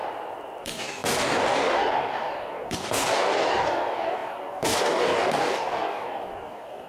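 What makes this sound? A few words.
firework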